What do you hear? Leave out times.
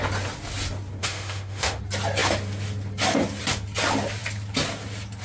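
Steel trowel scraping and clinking while cement mortar is spread: irregular rasping scrapes mixed with many sharp metallic taps.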